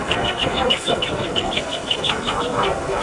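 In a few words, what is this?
chirping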